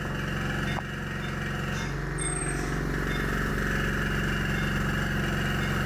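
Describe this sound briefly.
A steady mechanical hum made of several held tones, from electrical equipment running in the room.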